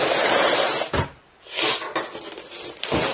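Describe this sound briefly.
A cardboard shipping box being handled and opened.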